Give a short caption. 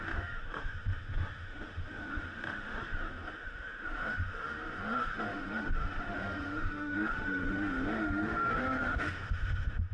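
KTM 125 EXC two-stroke enduro engine revving up and down over and over as the bike is ridden hard over rough ground, with knocks from the bumps.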